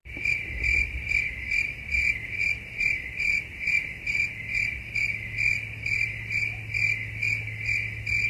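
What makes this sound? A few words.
cricket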